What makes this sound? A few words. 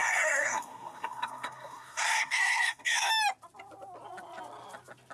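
rooster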